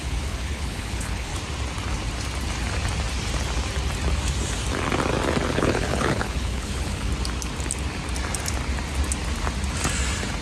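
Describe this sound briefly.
Steady light rain with many small scattered drop ticks over a low steady rumble.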